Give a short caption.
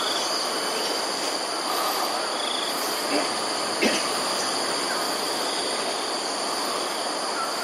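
Steady insect chorus, crickets making a continuous high-pitched drone.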